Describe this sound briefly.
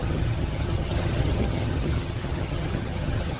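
Running noise of a JR 115 series electric train, heard from inside the motor car MoHa 114: a steady, loud low rumble of wheels and traction motors, with a faint steady motor and gear tone above it, as the train cruises.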